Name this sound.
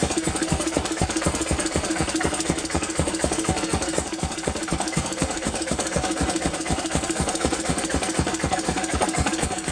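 stationary engine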